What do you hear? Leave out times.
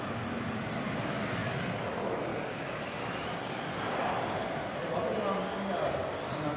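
Several RC model cars' electric motors whining, the pitch of each rising and falling as the cars accelerate, brake and corner on the track, echoing in a sports hall.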